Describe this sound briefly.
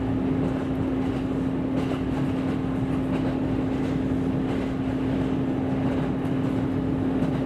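Running sound of a KiHa 127 diesel railcar: a steady rumble of wheels on rail, with the hum and high whine of the drive underneath.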